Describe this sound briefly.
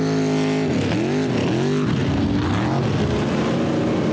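Big engines of lifted mud trucks revving hard while pushing through a mud pit. Revs climb and fall again and again.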